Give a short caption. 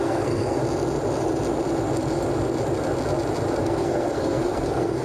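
Steady cabin noise inside a Boeing 767 in flight: the even rush of airflow and the drone of the jet engines, unchanging throughout.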